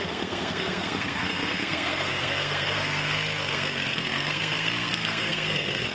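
Small motorcycle engine running as the bike is ridden off slowly, its note settling a little higher about halfway through.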